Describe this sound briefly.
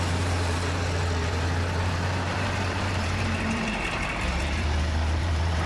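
Heavy diesel engines of dump trucks and a crawler bulldozer running.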